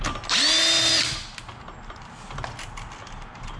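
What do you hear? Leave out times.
Power drill run in short bursts, its motor winding up and down each time, backing out bolts to remove the clutch of a Yamaha YZ250F four-stroke engine.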